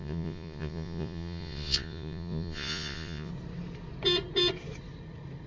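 Steady low engine and road rumble heard from inside a car cabin, with a brief hiss about three seconds in and two short vehicle-horn toots in quick succession about four seconds in.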